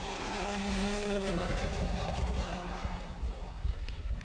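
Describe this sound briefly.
Small 1400cc-class rallycross hatchback engines revving hard as the cars slide through corners on wet gravel. The pitch climbs, drops at each gear change and climbs again, over the hiss of tyres on wet gravel.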